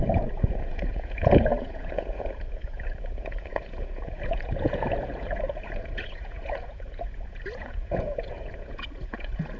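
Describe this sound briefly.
Muffled underwater sound through a waterproof camera housing: swimmers stirring the water, with gurgling swells and a few sharp knocks scattered through.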